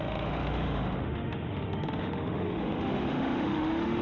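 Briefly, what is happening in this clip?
Parade of cruiser and touring motorcycles riding past one after another, engines loud and accelerating, with the pitch rising several times as each bike pulls away.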